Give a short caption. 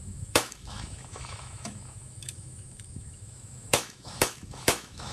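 Colt M1911 .45 pistol firing blank rounds.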